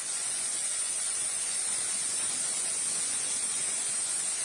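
Plastic scrap dryer machine running on wet plastic flakes: a steady hiss like spraying water, with no pauses or knocks.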